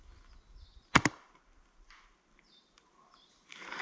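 A single sharp airsoft gun shot about a second in, then rustling that builds into a quick run of clicks near the end.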